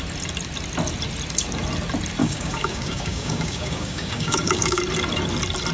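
Water trickling and dripping through a PVC air-conditioner condensate drain line being flushed with poured water, with many small drips.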